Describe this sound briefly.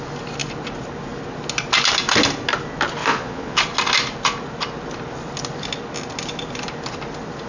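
Hand tools clinking and knocking on a workbench while a flat screwdriver is worked into the seam of a plastic battery-charger case.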